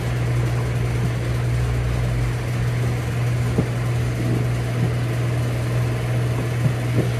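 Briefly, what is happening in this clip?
A steady low hum throughout, with scattered light knocks and taps from a kitten pawing and nudging a hair straightener on a wooden floor.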